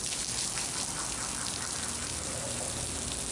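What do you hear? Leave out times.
A jet of water spraying and splashing onto a soapy rug and the tiled floor around it, rinsing off the foam: a steady hiss of spray with a patter of splashes.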